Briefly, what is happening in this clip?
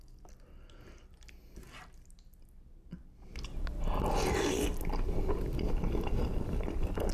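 Close-miked eating of spaghetti bolognese: noodles slurped into the mouth and chewed wetly.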